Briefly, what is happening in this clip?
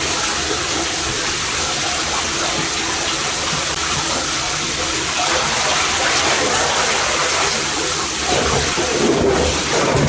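Bathtub faucet running steadily, water pouring into the tub.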